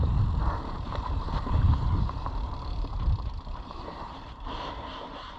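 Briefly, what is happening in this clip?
Mountain bike descending a dirt trail: rushing wind on the microphone with the tyres rolling over dirt and the bike rattling.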